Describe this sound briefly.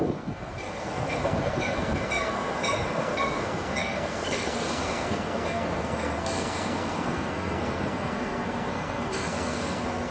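Diesel-pushed push-pull commuter train rolling slowly past, wheels squealing as it slows into the station.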